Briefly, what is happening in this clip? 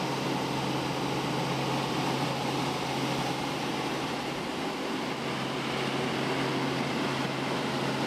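Helicopter engine and rotor noise heard from inside the cabin: a steady drone with a constant low hum.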